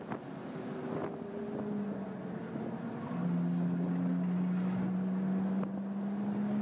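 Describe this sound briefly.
Car engine pulling hard through the gears, its pitch climbing slowly in long rises and dropping at the shifts.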